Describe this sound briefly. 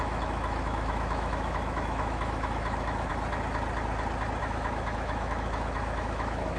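Yanmar 6KX-ET turbocharged marine diesel, rated 580 hp, idling steadily, heard up close inside the boat's engine room.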